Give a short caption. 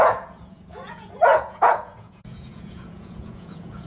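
Labrador barking in short bursts.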